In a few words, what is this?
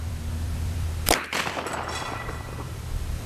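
pistol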